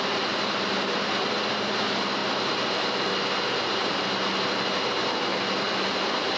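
Steady heavy-industrial machinery noise in a steel forging plant: an even mechanical rush with a constant low hum and a couple of faint high steady whines, with no separate blows or pauses.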